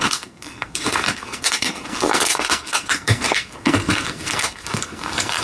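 Scissors snipping at a cardboard toy box, mixed with the rustle and crinkle of cardboard and plastic packaging as the toy is worked out. The snips and rustles come as a run of short, sharp clicks, with a brief pause a little after one second.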